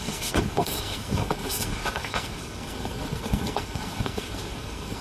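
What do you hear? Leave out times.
Glossy pages of an album photo book being turned and handled.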